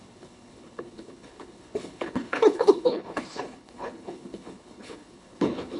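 A plastic milk jug being lowered and set down after a drink: a cluster of small irregular knocks and crinkles, with soft mouth and swallowing sounds. A short voiced exhale comes near the end.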